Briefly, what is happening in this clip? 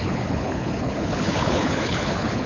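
Small waves breaking and washing up a sandy beach.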